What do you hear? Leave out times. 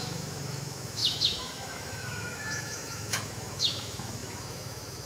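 A bird calling faintly.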